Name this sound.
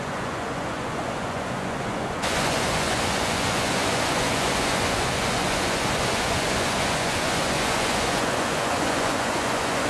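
noise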